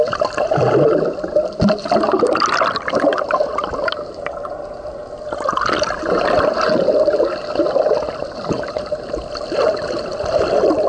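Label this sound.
scuba bubbles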